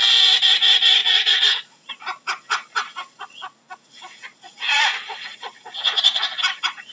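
Penguin calling: a long drawn-out call, then a run of short quick notes, about five a second, with more long calls about five and six seconds in. It stops shortly before the end.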